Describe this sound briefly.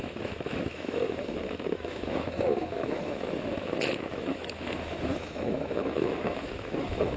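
Skis sliding and scraping over groomed, packed snow, with wind buffeting the microphone as a steady rushing noise.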